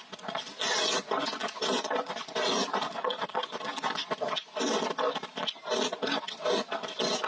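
Close, loud slurping of saucy instant noodles cooked in tomato, with repeated wet pulls about once a second and chewing between them.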